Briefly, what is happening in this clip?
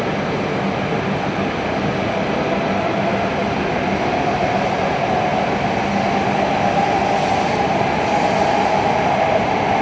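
An E5-series Shinkansen train departing and accelerating alongside the platform: a steady rush of running noise that grows louder throughout.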